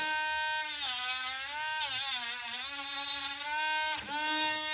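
Cordless rotary tool spinning a sanding band against a plastic toothbrush handle: a steady high whine whose pitch sags and recovers several times as the band bites into the plastic.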